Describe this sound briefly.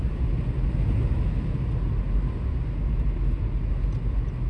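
Car road and tyre noise heard from inside the cabin while driving: a steady low rumble.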